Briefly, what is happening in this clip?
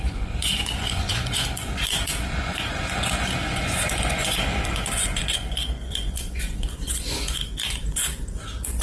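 Irregular light clicks and taps of snail shells and a small metal fork being handled over an aluminium foil tray as cooked escargots are picked out of their shells.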